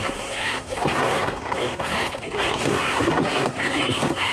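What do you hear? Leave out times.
Electric motors and gear drives of scale RC rock crawlers whining, the pitch rising and falling over and over as the throttle is worked, with occasional knocks of the trucks on rock.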